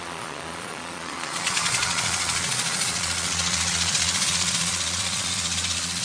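Diesel engines of an Irish Rail Class 29000 diesel multiple unit running steadily, getting louder with a hissing rush about one and a half seconds in.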